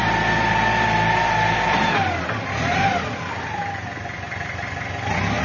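Small Mitsubishi wheel loader's diesel engine running, with a steady high whine that glides down and drops away a little over one and a half seconds in; after that the engine note rises and falls.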